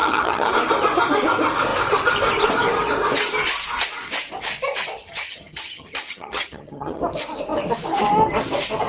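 Chickens clucking and calling. Partway through comes a run of quick clicks and rattles as grain feed is tipped from a plastic bowl into the coop.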